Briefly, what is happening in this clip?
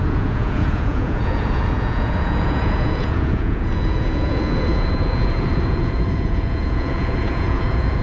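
Fiido Q1 electric scooter's brushless hub motor whining steadily at about 35 km/h, its pitch drifting slightly with speed, under heavy wind rumble on the microphone.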